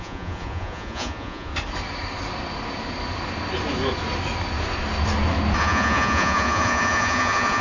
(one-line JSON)
{"title": "Poznan, downtow, 23rd May street, shop - duplicating a key at a locksmith's", "date": "2012-07-18 11:30:00", "description": "sounds of bench grinders and duplicators", "latitude": "52.41", "longitude": "16.93", "altitude": "72", "timezone": "Europe/Warsaw"}